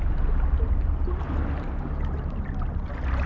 Mediterranean Sea, Saintes-Maries-de-la-Mer, Frankreich - Waves on the breakwater
Mediterranean sea, lapping on the shore on a calm evening. from the shore people and cars can be heard. Binaural recording. Artificial head microphone set up on some rocks on a breakwater, about 2 meters away from the waterline. Microphone facing north east. Recorded with a Sound Devices 702 field recorder and a modified Crown - SASS setup incorporating two Sennheiser mkh 20 microphones.
France métropolitaine, France, 18 October 2021, ~19:00